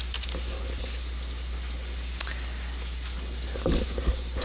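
Last few computer keyboard keystrokes in the first half-second, then a few isolated clicks, over a faint steady low hum.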